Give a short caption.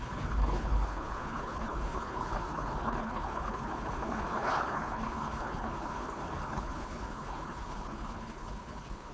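Car driving on a city street, heard from inside the cabin: a steady low rumble of tyres and engine.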